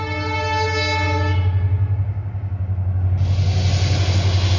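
Diesel locomotive hauling a freight train sounds its horn for about two seconds over the steady low drone of its engine. About three and a half seconds in, a rushing rumble of the approaching train comes in and grows louder.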